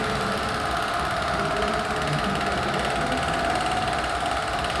inside the museum - exhibition nam june paik award 2010.
installation of 3 16 mm movie projectors by artist Rosa Barba
soundmap d - social ambiences, art spaces and topographic field recordings
Düsseldorf, Germany